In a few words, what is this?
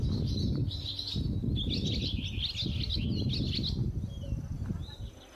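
bird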